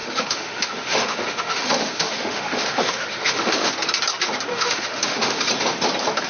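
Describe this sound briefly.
Open carriages of a tourist road train rattling and clattering on the move, with road and traffic noise.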